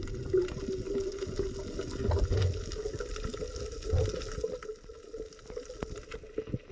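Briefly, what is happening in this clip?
Water sloshing and gurgling over a steady low hum, with a few louder swirling surges.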